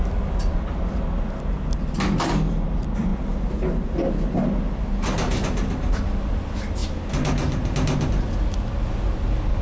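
SMW inclined elevator: the cabin's sliding doors shut, then several groups of clunks and knocks sound over a steady low rumble as the cabin travels down its incline.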